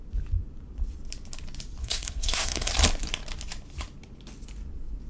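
Baseball trading cards being handled and flipped through by hand: light card clicks, with one papery rasp lasting about a second, starting about two seconds in.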